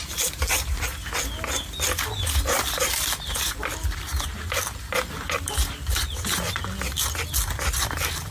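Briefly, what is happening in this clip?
Small knives cutting water snakes on a round wooden chopping block: scattered clicks and taps of blade and hands on wood and banana leaves.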